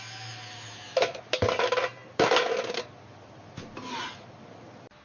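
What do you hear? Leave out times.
A tin can rolling across a tiled floor with a low steady rumble.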